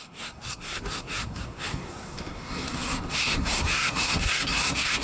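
A hand scraper scraping marine growth off the bottom of a yacht's keel in rapid, even back-and-forth strokes, about five or six a second. The strokes grow louder and harsher about three seconds in.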